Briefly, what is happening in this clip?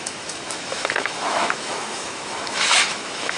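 A small pink basket knocking, scraping and clattering on a tile floor as a Yorkie-Maltese puppy chews and pushes it, in scattered clicks and short scrapes.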